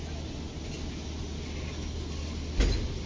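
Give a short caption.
Pakistan Railways passenger coaches rolling past slowly: a steady rumble of wheels on the track with a low hum and a few light clicks.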